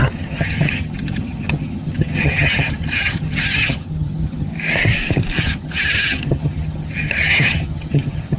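Spinning reel's drag slipping in several short buzzing bursts as a hooked fish pulls line off an ultralight outfit.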